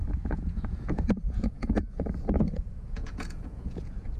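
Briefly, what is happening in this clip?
A 12 mm wrench undoing the seat bolts on a Suzuki DR650 motorcycle: a run of irregular sharp clicks and metal knocks over a low rumble.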